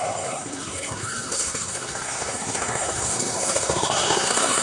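Go-kart engine running with a fast, even pulsing. It grows steadily louder over the last couple of seconds as a kart comes past close by.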